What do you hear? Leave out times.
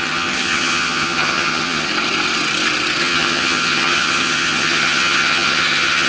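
Quad bike engine running steadily under way on a rough dirt track, heard from on board the moving bike.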